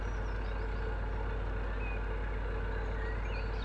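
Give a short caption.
Narrowboat engine running steadily nearby, a constant low drone.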